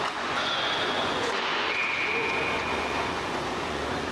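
Inline hockey play on a rink floor: a steady rolling rush of skate wheels, with sharp clacks of sticks or the puck about a quarter-second and one and a half seconds in.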